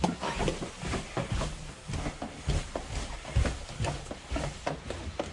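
Footsteps going down a flight of indoor stairs and onto a wooden floor, a dull thud with each step, about two or three a second.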